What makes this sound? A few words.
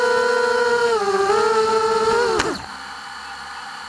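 quadcopter motors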